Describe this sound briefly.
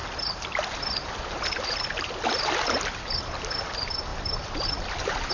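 Lake water splashing and trickling against a small wooden boat as hands reach in and pull at water lilies and weeds, with scattered crackles and a low rumble.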